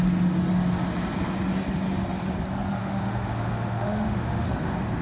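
Jet ski engine running steadily as it carves turns, its pitch dropping about three seconds in, over a haze of water and wind noise.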